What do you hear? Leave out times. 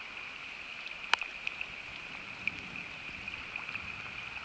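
River ambience in light rain: a steady high-pitched drone with scattered small ticks of raindrops.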